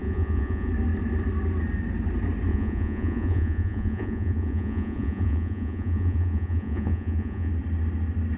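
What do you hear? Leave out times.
Race truck's engine heard from the in-car camera.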